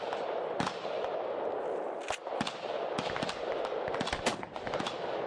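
Gunfire: many sharp shots at irregular intervals over a steady rushing noise, the loudest a little past the middle.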